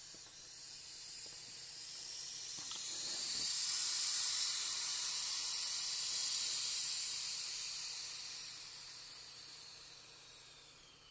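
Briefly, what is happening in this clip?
Air hissing out of a 1988 Donetsk toy factory inflatable boat as it is pressed down by hand, with a thin whistle that wavers up and down in pitch.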